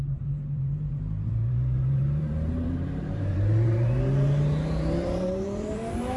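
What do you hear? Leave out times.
Twin-turbocharged Lamborghini Huracán V10 with a straight-pipe exhaust accelerating hard, heard from inside the cabin.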